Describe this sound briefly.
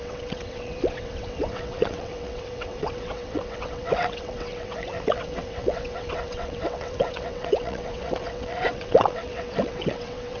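Outdoor bush ambience: a steady hum under scattered soft clicks.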